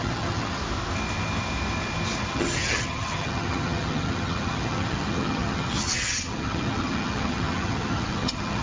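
Steady low hum of commercial kitchen machinery such as a bun toaster and extraction fan, with a faint high whine, two brief hisses about two and a half and six seconds in, and a small click near the end.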